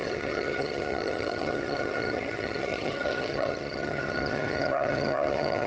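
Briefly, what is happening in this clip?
Crickets chirping steadily with a regular high ticking.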